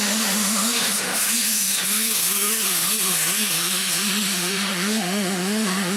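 Motocross bike engine revving hard, its pitch rising and falling in quick repeated swells.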